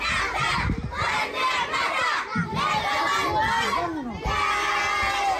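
A crowd of children shouting and calling out together, many high voices overlapping.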